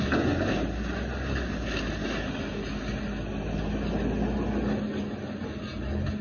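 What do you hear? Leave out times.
Doosan crawler excavator with a rotating crusher chewing through an airliner's aluminium nose section: a steady diesel engine note under continuous crunching, tearing and clattering of metal.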